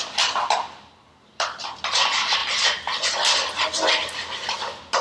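A spoon stirring a thick glue-and-shaving-cream slime mixture in a ceramic bowl, with irregular scrapes and wet strokes. It stops briefly about half a second in, then starts again suddenly.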